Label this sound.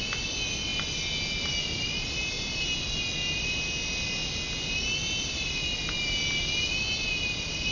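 RC helicopter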